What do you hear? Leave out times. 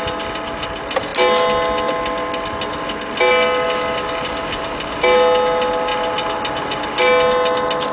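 Ansonia metal-case mantel clock striking the hour.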